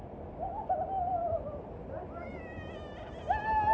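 A person whooping on a water-slide ride: long drawn-out calls that fall in pitch, the loudest and longest one near the end.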